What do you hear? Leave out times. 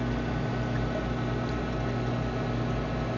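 Red Sea Max 250 reef aquarium's pumps and water circulation running: a steady low hum with water trickling and bubbling.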